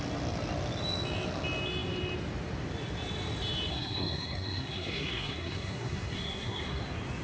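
Steady road traffic noise with short horn toots now and then.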